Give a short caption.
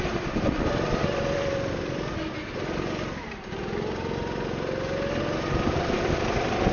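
Go-kart engine heard from the driver's seat, its pitch rising under throttle and falling as it eases off into corners.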